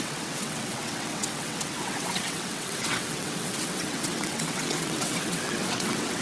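Light rain outdoors: a faint, steady hiss with a few scattered soft taps.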